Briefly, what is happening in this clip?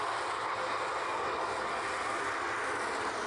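Airbus A330-200's twin jet engines at takeoff thrust.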